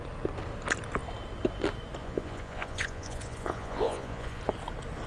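Close-miked chewing and mouth sounds of a person eating fried fish and panta bhat (watery rice) by hand, with irregular short, sharp clicks.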